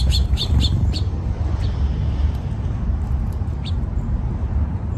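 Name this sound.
songbird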